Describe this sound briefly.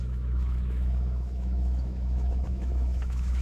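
Sportfishing boat's engine running steadily at a low, even drone, with a few passing rushes of noise over it.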